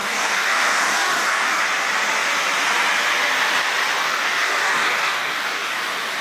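A 3,500 psi hot-water pressure-cleaning wand spraying a tile floor corner, giving a loud, steady hiss that comes on just as the trigger is pulled.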